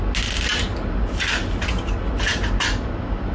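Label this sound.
electric screwdriver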